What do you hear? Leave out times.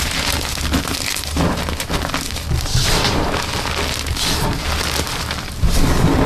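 Blocks of dyed gym chalk crushed and crumbled in the hands: a crumbly crunching with frequent sharp snaps.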